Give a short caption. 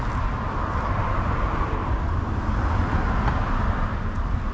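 Street traffic noise.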